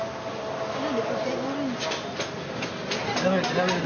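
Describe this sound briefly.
Several people talking, with scattered clicks and knocks from handling durians on a wooden table.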